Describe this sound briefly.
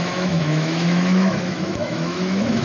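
Turbocharged, rear-wheel-drive VW Gol doing a long burnout: the engine is held high in the revs, its pitch rising and dipping over and over as the throttle is worked, over the noise of the spinning rear tyres.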